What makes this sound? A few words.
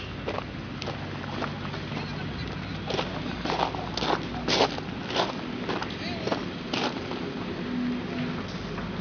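vehicle engine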